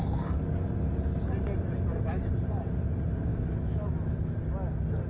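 A vehicle driving on a snow-covered road, giving a steady low rumble, with voices talking over it. The sound cuts off suddenly near the end.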